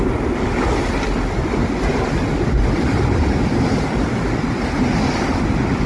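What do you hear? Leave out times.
Rough sea surging and washing up a stone slipway, a steady rushing surf, with strong wind buffeting the microphone.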